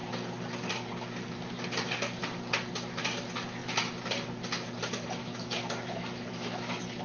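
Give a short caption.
Reef aquarium running: a steady low hum from its pumps under many irregular faint ticks and small pops of circulating water and bubbles.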